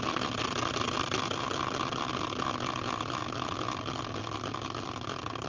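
Large caster wheel spinning freely on its axle after a hard hand spin: a steady whirr that eases slightly as the wheel slows.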